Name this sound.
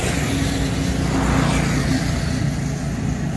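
engine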